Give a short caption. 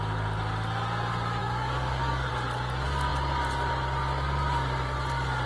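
New Holland TD90D tractor's diesel engine running under load while pulling a mouldboard plough through the soil, with a steady high whine above the engine note.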